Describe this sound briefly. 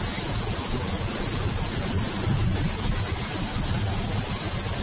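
Steady, high-pitched chorus of summer insects.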